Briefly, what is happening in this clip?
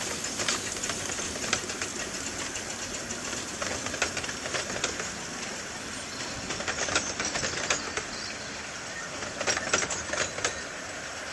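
Small Exmoor-built narrow-gauge steam locomotive pulling its wooden carriages away.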